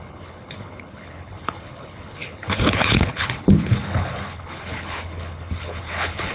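Low background hiss with a steady, faint high-pitched whine, and a brief patch of knocks and rustling about three seconds in.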